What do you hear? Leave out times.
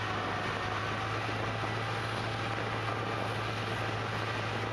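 USMC amphibious assault vehicle's diesel engine and tracks, heard from on top of the moving vehicle: a steady loud drone with a higher whine that wavers up and down in pitch.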